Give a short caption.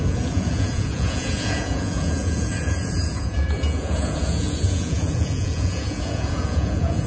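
Freight train hopper wagons rolling past over the level crossing: a steady low rumble of wheels on rail.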